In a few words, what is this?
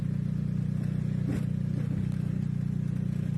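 vehicle engine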